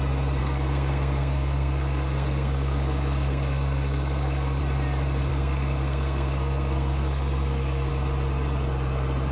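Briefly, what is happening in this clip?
Branson 3520H tractor's diesel engine running steadily under load while its front loader works gravel, with a rushing hiss of rock spilling from the bucket.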